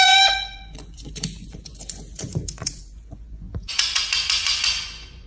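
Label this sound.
parakeet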